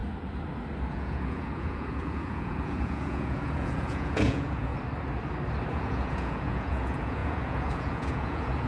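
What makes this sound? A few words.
ambient noise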